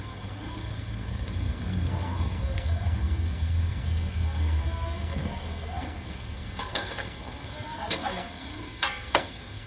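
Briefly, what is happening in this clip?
Whole shrimp frying in butter and garlic in a stainless steel wok, sizzling steadily.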